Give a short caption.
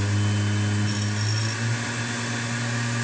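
A Tormach PCNC 770 CNC mill running, its motors making a steady whine with several tones.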